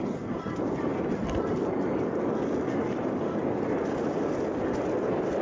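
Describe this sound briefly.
Loud, steady rush of wind on a bike-mounted camera's microphone as a Giant Trance mountain bike rides along leaf-covered dirt singletrack. Under it come tyre noise and a constant clatter of small knocks as the bike runs over bumps.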